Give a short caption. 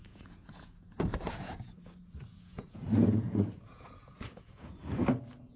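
Riding-mower deck being shifted and pushed into place under the tractor: irregular knocks, clunks and scrapes.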